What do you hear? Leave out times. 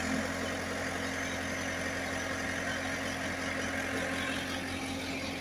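JCB 3CX backhoe loader's diesel engine running steadily while the loader is worked and the machine moves, its note shifting up and down a few times.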